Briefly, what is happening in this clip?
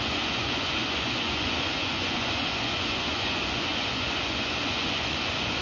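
Steady rushing of a small waterfall cascading into a rocky stream, an even, unbroken noise.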